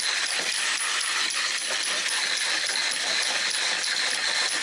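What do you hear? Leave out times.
Clockwork wind-up toys running: a steady, dense whirring rattle from their spring-driven mechanisms, with rapid fine clicking and metallic clinking.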